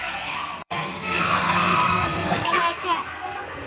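A room full of young children chattering and calling out over one another, with high voices rising and falling. The sound drops out briefly just under a second in.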